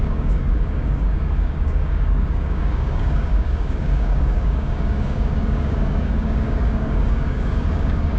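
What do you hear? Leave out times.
Steady low engine and tyre rumble of a Toyota car driving along a road, heard from inside the cabin.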